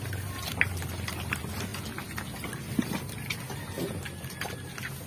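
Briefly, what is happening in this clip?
A group of black pigs feeding off the ground, snuffling and chewing. Many small scattered clicks and smacks.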